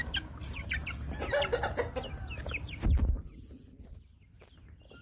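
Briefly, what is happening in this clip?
A hen clucking while puppies eat from a shared pan of rice, with many small clicks of eating and pecking.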